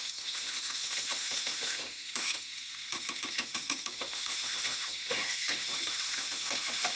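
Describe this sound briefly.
Butter sizzling as it melts and heats toward browning in a small stainless steel saucepan, stirred with a metal spoon that clicks and scrapes against the pan.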